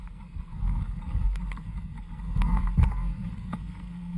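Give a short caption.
Water rushing and splashing along the hull of a Vago sailing dinghy sailing fast, with irregular slaps of spray and waves over a steady low rumble.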